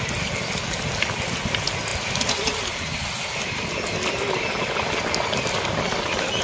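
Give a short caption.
Malpua batter deep-frying in hot oil in a kadhai: a steady sizzle with scattered crackles.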